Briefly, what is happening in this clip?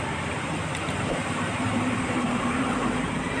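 Steady background traffic noise with vehicle engines running, over a few clicks from a circuit board being handled.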